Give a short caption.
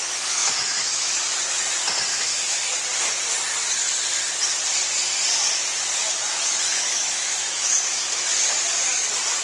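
Several 1/8-scale electric off-road RC buggies running on a dirt track: a steady, high-pitched motor whine with tyre noise, and a few low thumps.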